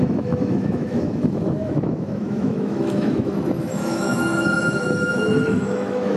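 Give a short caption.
Street traffic noise with a steady engine drone from buses pulling away.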